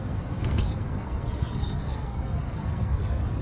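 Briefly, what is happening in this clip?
Small songbirds chirping and twittering, many short high calls overlapping, over a steady low rumble.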